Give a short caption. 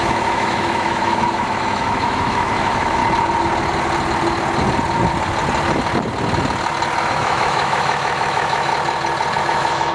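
International 7600 plow truck's diesel engine idling steadily, with a constant whine over the hum.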